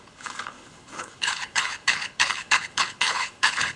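A toothbrush scrubbing around a plastic palette well to load it with burnt sienna watercolour paint for spattering. It makes a run of short, scratchy strokes, about four a second, which begins faintly and becomes steady about one and a half seconds in.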